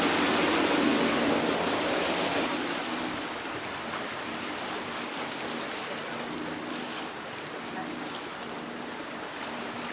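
Twin outboard motors of a center-console boat running at speed with a steady drone, over the hiss of hull spray and wake. The sound fades after about three seconds in as the boat pulls away.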